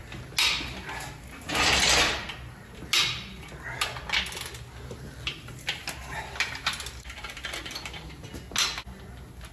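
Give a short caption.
A hand socket wrench ratcheting on bolts in a bare 440 big-block engine, with many small clicks and a few sharp metal clanks.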